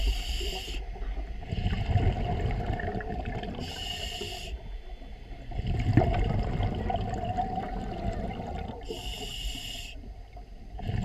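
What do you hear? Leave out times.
Scuba diver breathing through a regulator underwater: a short hiss with each inhale.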